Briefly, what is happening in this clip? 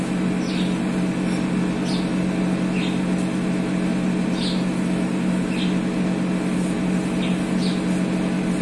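A metal spoon clinking now and then against ceramic bowls and a plate.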